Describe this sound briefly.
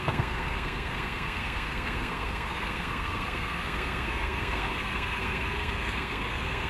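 Excavator diesel engine running steadily while its arm holds and lowers a suspended winch frame.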